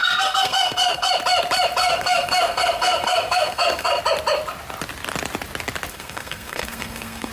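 Laughing kookaburra calling: a fast run of repeated laughing notes, about four a second, that fades out a little over halfway through, leaving only faint scattered ticks.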